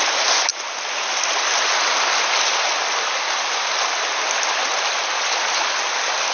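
Fast river current rushing, a steady wash of water noise, with one sharp click about half a second in.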